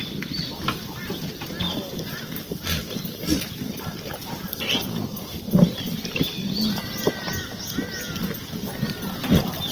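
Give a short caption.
Black goats in a pen, with scattered short knocks and clicks from the animals moving about and a few faint calls now and then.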